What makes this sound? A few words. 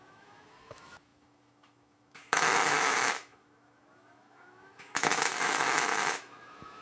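MIG welder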